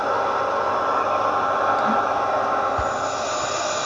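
Steady faint hiss and hum with a few faint steady tones underneath, and no distinct event.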